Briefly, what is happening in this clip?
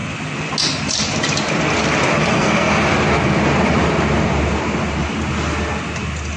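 Water sloshing and dripping in a steel pot as boiled chicken feet are lifted and moved with chopsticks.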